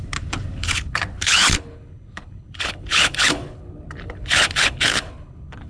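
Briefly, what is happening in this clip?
Cordless electric impact driver run in several short trigger bursts, driving the 10 mm bolts back in, kept brief so as not to snap them.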